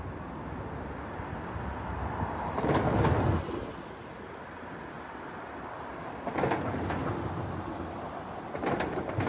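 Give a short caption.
Midtown street traffic: a steady hum of engines and tyres, with four louder swells as cars, taxis and vans pass close by.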